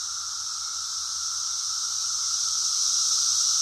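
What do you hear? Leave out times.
Chorus of Brood X periodical cicadas (Magicicada) singing in the treetops: a loud, steady buzzing drone with a lower tone and a higher hiss, made by the males' tymbals.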